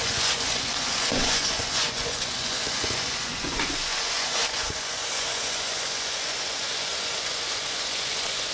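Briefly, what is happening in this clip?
Thick fried tofu cubes and okra sizzling in a nonstick frying pan as they are stirred and tossed with a spatula, with a few sharp knocks of the spatula against the pan.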